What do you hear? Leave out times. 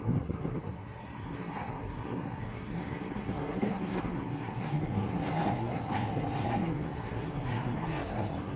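A SWISS Boeing 777-300ER's twin GE90-115B turbofans run at takeoff thrust as the airliner climbs away.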